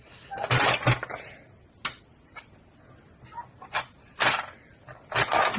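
Sliding paper trimmer's cutter head pushed along its rail, scraping and clicking as it cuts a very thin strip of paper, followed by scattered handling clicks and one sharp click about four and a half seconds in.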